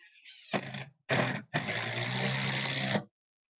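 Cordless impact driver at top speed driving a wood screw into a pine block through a plain bit holder with no clutch. It gives two short bursts, then runs for about a second and a half before stopping, with the screw head sunk below the wood surface.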